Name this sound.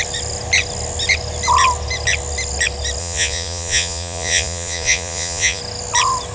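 owl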